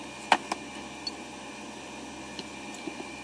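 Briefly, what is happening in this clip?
Plastic food container and plastic water bottle handled on a counter: a few light clacks and knocks.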